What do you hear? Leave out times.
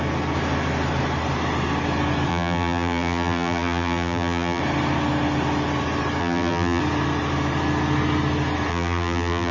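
Volvo tractor unit's diesel engine running steadily while pulling a giant excavator on a lowboy trailer, a load heavy enough to lift the truck's front wheels.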